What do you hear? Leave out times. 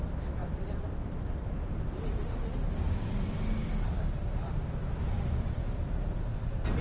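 Steady low engine rumble on a ferry's vehicle deck.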